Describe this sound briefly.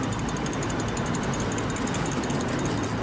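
Steady, loud background noise of engines running, with voices mixed in.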